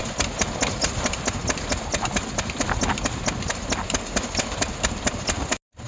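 Peanut thresher running, a steady mechanical clatter with an even beat of about five or six sharp knocks a second. The sound drops out for a moment near the end.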